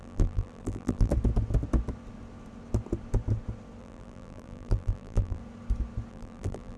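Typing on a computer keyboard: irregular keystroke clicks in short runs with pauses between them, over a faint steady hum.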